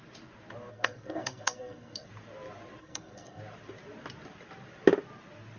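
Scattered sharp clicks and taps of small hard parts or tools being handled during an orbit fan repair, about eight in all, the loudest about five seconds in.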